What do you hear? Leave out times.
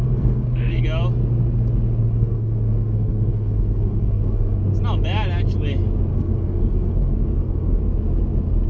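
Honda Civic Si's four-cylinder engine at wide-open throttle, heard from inside the cabin, revving up through the gears with three quick shifts where the revs fall sharply. These are flat shifts with the pedal held down, the ECU cutting the fuel injectors through each shift.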